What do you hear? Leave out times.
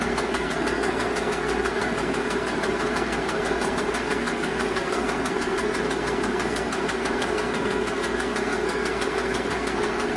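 Film projector running: a steady mechanical whirr with a fast, even ticking from the film mechanism, unchanging throughout.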